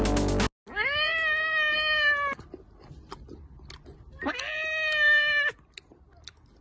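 A domestic cat gives two long, drawn-out meows a few seconds apart. Faint crunches of someone biting fried chicken come between and after them.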